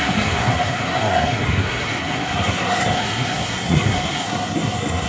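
Train noise at a station: a steady low rumble with a faint thin whine that fades out about two and a half seconds in.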